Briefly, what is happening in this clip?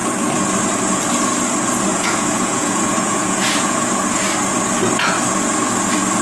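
Steady background hiss with a few light knocks and taps of a steel knife on a wooden cutting board as pork skin is scored and the knife is set down.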